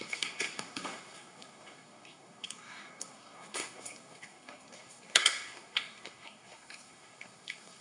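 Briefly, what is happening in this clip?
Eating with a spoon and chopsticks: scattered light clicks and taps of the utensils against a plate, with soft chewing.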